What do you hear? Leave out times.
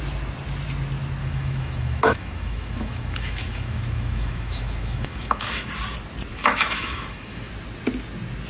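A knife cutting raw chicken wings apart at the joints on a cutting board.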